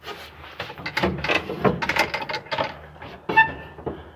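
A string of irregular knocks and rattles, with a short squeak about three and a half seconds in, over a faint steady low hum.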